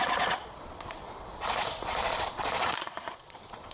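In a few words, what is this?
airsoft gun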